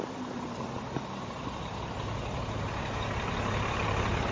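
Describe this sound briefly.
Steady wind and road noise picked up while riding a bicycle through traffic.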